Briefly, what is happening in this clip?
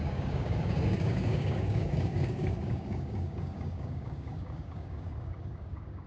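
NJ Transit diesel commuter train passing through the station.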